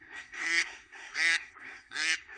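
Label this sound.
duck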